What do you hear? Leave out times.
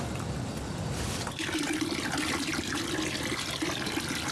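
Water pouring from a garden hose into a plastic tub partly full of water: a quieter, low running sound while the hose end lies in the tub.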